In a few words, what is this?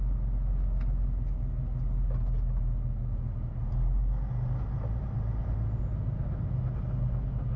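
truck engine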